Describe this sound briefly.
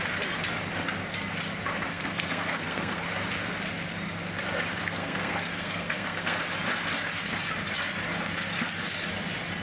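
High-reach demolition excavator's crusher jaws biting into a concrete office block: continuous crunching and cracking of concrete and clattering of falling debris, over a steady low drone from the machine.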